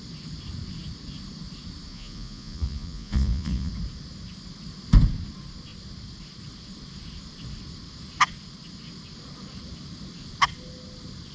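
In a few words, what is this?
insects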